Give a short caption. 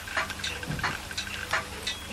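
Ross yoke low-temperature Stirling engine running very slowly.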